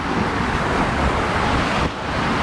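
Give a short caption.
Steady road-traffic noise from cars on the bridge roadway, with wind rumbling on the microphone.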